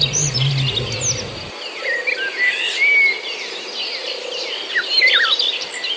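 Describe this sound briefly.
Many small birds chirping over a steady high insect drone, a nature soundscape.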